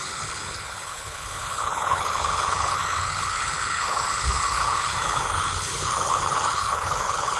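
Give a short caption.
Radio-controlled scale model tractor running across soil.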